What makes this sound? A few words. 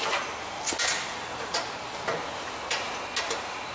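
hand tool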